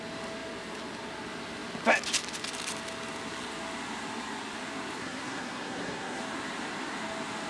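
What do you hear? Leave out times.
Steady background hiss with a faint constant whine.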